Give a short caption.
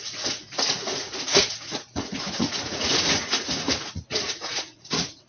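Plastic and cardboard packaging rustling and crinkling with many small clicks as items are dug out of a shipping box.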